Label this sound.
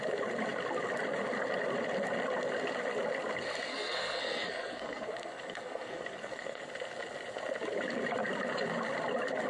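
scuba regulator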